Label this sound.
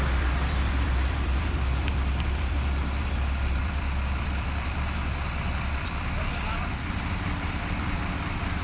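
construction machinery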